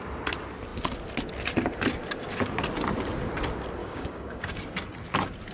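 A small fluke (summer flounder) flopping on the wooden planks of a pier deck: a run of irregular sharp slaps and knocks, the loudest near the end.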